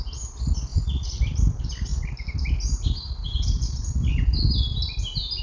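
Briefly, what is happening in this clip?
Dense birdsong, many quick overlapping chirps and twitters, over a steady low rumble.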